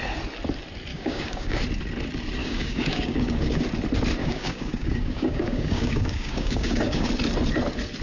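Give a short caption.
Santa Cruz Hightower 29er mountain bike riding over rough off-trail ground. The tyres rumble and the bike rattles with frequent irregular knocks.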